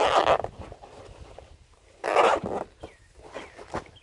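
Zipper on a fabric chair carry pouch being pulled shut in two quick rasping strokes, the first at the start and the second a little over two seconds in, followed by a few light handling ticks.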